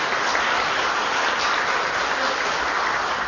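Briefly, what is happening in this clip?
Audience applauding.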